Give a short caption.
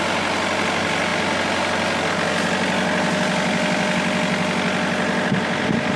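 Wood-Mizer LT70 bandsaw sawmill's engine running steadily at idle.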